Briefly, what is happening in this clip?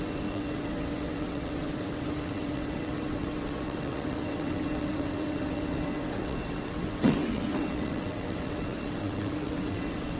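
Rubber profile extrusion and vulcanization line running: a steady mechanical drone with a constant low hum and a fainter high whine over a hiss.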